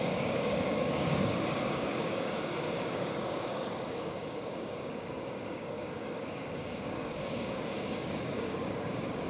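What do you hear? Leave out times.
Model jet turbine engines of a Skymaster F-4 Phantom RC jet running at high power.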